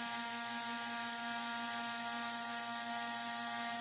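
CNC router spindle running a zirconium-coated end mill along the edge of a 16 mm cast aluminum plate on a light finishing pass: 0.2 mm depth of cut at the full 16 mm step down. It gives a steady whine made of several constant tones, the highest the strongest, over a hiss of cutting noise.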